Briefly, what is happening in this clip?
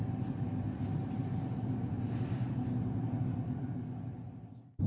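Electric intercity train running along the track, heard from inside the carriage as a steady rumble of wheels and running noise.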